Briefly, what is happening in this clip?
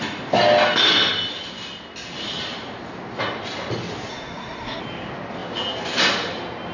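Irregular knocks and clinks of sofa frame parts being handled and fitted together during assembly.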